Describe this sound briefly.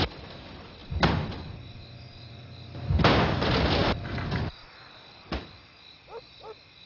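A vending machine with a steady high drone under it and a few sharp clicks.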